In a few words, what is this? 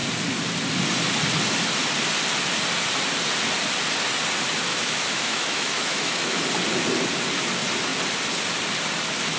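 thunderstorm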